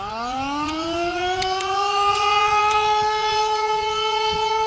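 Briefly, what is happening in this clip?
Canadian Federal Signal Model 2 civil defense siren sounding the Attack signal.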